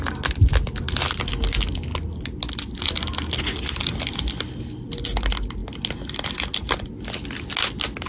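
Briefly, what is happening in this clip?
Pokémon booster pack wrappers of foil film crinkling and tearing as they are ripped open by hand, with irregular crackles and rustles.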